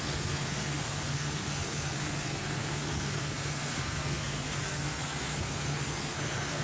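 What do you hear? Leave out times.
Gravity-feed compressed-air spray gun hissing steadily as it sprays paint, over the constant hum of a water-wash spray booth's machinery and the rush of its water curtain.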